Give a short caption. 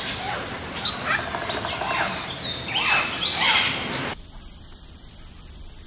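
Wild birds calling and chirping, broken by a stretch of steady rushing noise. The loudest calls are two sharp, high slurred whistles in the later part, among other calls.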